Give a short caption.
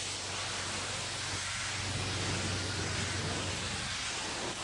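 Self-serve car wash high-pressure wand spraying water onto a car's body, a steady loud hiss with a low hum beneath it.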